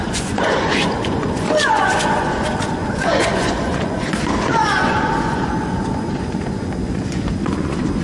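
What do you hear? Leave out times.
Long tennis rally.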